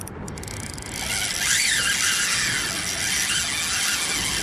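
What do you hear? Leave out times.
Shimano Sahara 2500 spinning reel being cranked against a fish on the line.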